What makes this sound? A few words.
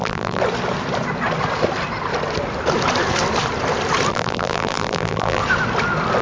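wind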